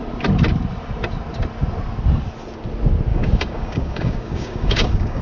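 Wind buffeting the microphone in a low rumble, with scattered clicks and knocks of gear being handled in an open fishing boat, the sharpest about half a second in and near the end.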